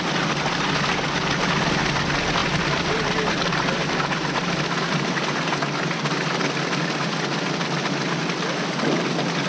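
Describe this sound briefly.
Quadcopter drone's propellers running in a steady hover, a loud even whir with a low hum that holds steady throughout.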